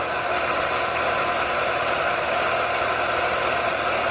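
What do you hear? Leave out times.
Film projector running: a steady mechanical whir, constant throughout.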